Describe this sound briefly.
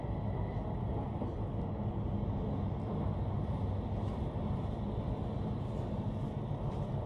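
Steady running noise inside an E5 series Shinkansen passenger car: a deep rumble of wheels on rail under a hiss of air, heard through the cabin as the train runs through a tunnel.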